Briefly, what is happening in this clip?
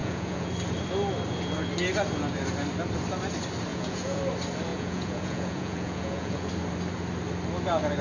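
Busy street-food stall ambience: indistinct voices over a steady hum and the frying hiss of an onion-tomato tadka on a large tawa griddle.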